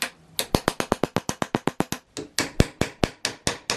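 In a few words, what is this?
hand saw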